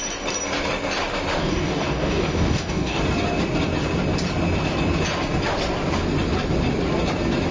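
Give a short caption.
Forge-shop machinery running without pause: a steady mechanical rumble with rhythmic metallic clatter and clanks, from the flywheel power press and the forge's electric blower.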